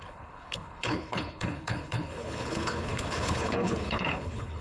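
Sharp metal taps on the end bell of a Warn M12000 winch's electric motor, about six in quick succession at three to four a second, struck with the winch control held down to jar loose sticking brushes. A swelling noise follows for about two seconds and then drops away; the owner concludes the motor's brushes are stuck.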